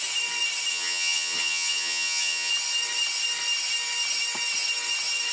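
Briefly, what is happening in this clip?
Cordless stone polisher running with a 500-grit diamond pad.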